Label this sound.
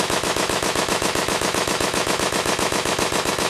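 machine gun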